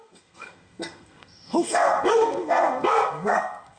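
Dogs barking behind a gate: a quick run of about five or six loud barks packed into two seconds, starting a little under two seconds in.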